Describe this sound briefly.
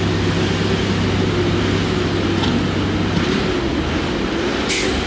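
Heavy diesel dump truck engines running.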